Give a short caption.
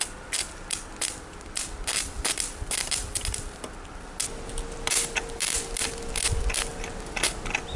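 Stick-welding arc from a rod powered by two 12-volt car batteries in series (24 volts), crackling against a metal pipe as a rapid, irregular run of sharp snaps and pops.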